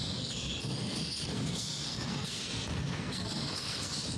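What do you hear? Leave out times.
A basketball being dribbled and bouncing on an indoor court during live play, with repeated bounces and short high squeaks throughout.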